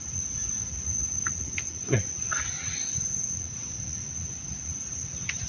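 Insects chirring in a steady, high-pitched drone, with a few faint ticks and a brief downward-sliding sound about two seconds in.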